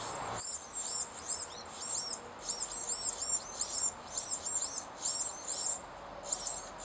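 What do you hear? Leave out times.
Carolina wren nestlings begging for food: many thin, very high-pitched chirps in quick runs that grow denser as a parent comes to the nest.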